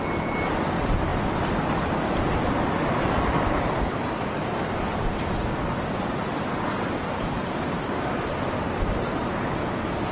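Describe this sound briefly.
Wind buffeting an outdoor microphone: an uneven low rumble that swells in gusts, with a steady high-pitched whine running under it.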